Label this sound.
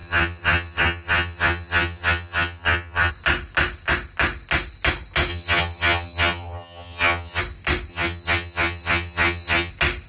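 hammer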